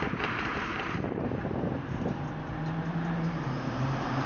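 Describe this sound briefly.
Exhaust of a BMW 335i's N55 turbocharged straight-six, running through a catless downpipe with a resonator delete and the stock muffler.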